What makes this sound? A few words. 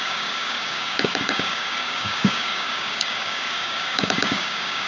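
clicks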